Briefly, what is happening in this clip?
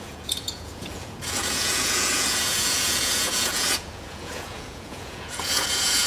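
Aerosol cleaner sprayed from a can with a straw nozzle onto the Haldex coupling housing, in three long hisses with short pauses between.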